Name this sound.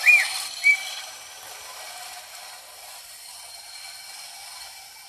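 bird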